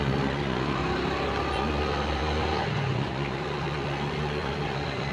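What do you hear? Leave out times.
Motorcycle engine running under way, with road and traffic noise from surrounding cars.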